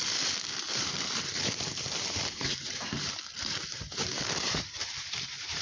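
Clear plastic wrapping around a block of upholstery foam crinkling and rustling as it is handled, a continuous irregular crackle.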